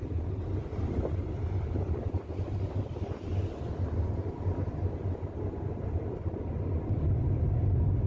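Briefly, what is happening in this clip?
A ship's engine rumbling steadily under way, with wind buffeting the microphone and the rush of churned water from the wake along the hull.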